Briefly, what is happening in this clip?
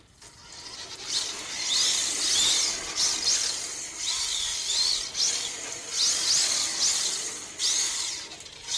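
RC drift car's motor and drivetrain whining close by, the pitch rising and falling again and again with the throttle, over a hiss of the tyres sliding on the asphalt.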